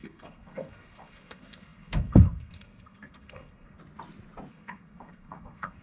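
Scattered light clicks and ticks, and one heavy low knock about two seconds in, on the deck of a light aluminum fishing boat.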